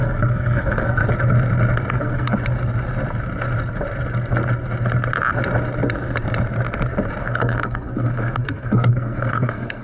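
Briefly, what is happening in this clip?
Muffled, steady rumble of a mountain bike rolling slowly over gravel, picked up through a bike-mounted action camera, with scattered clicks and rattles throughout.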